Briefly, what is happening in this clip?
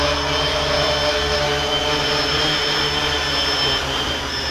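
3DR IRIS quadcopter's electric motors and propellers whining steadily as it hovers and comes down in an automatic landing forced by a drained battery.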